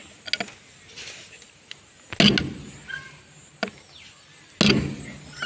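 A stone hammering a metal rod held against a John Deere tractor's front wheel hub: two hard metallic strikes about two and a half seconds apart, each ringing on briefly, with a few lighter taps before and between.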